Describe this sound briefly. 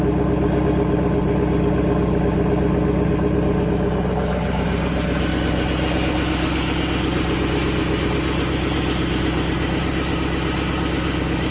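Handheld electric power tool running steadily, spinning a 1979 Triumph Spitfire differential's ring and pinion with a whir of gears. It starts suddenly, and its pitch sags slightly a couple of times as one wheel is slowed by hand, so the spider gears inside the carrier turn and the other wheel speeds up.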